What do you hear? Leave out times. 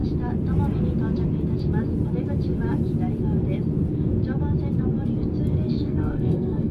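Steady low rumble of an E657-series electric train running at speed, heard inside the passenger car.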